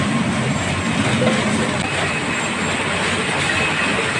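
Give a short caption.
Automatic bottle filling and capping line running: a steady, dense mechanical clatter of the machine and of bottles jostling along the conveyor, with faint high whines.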